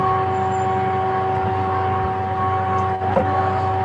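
Steady electrical hum with a constant pitched whine over it, and a sharp click just after the start and a fainter one a little past three seconds.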